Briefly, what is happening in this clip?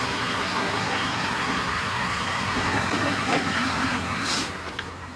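Ford Super Duty's 6.7 L Power Stroke V8 turbodiesel idling steadily with no exhaust system fitted, the downpipe open under the cab.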